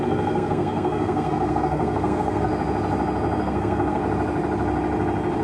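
Aqua front-loading inverter washing machine running: a steady motor hum with a few even tones.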